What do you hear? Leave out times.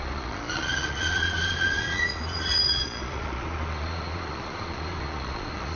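KiHa 40 series diesel railcar drawing to a halt.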